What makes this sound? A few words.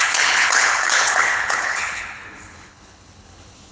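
applause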